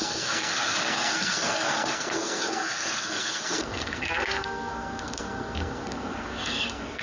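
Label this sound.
granola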